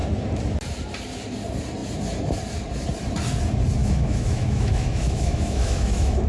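Hands rubbing and pressing rubber edge trim onto the rim of a motorcycle helmet shell, making quick repeated rubbing strokes over a steady low hum.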